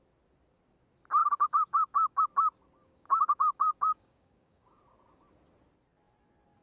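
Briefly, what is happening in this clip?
Zebra dove (perkutut/merbuk) calls.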